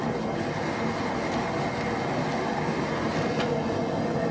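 Propane turkey-fryer burner running with a steady roar of gas flame, with a faint knock near the end as the aluminum stock pot is set on it.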